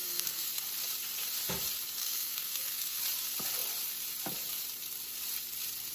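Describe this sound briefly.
Ground chicken and rice sizzling in a hot ceramic-coated sauté pan, with a steady frying hiss, while a wooden spoon stirs and scrapes through it, knocking against the pan now and then.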